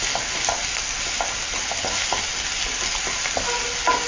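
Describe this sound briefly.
Chopped onion, garlic, ginger and green chilli sizzling in hot oil in a non-stick kadhai over high heat, stirred briskly with a wooden spatula that scrapes and taps against the pan in short clicks over a steady hiss.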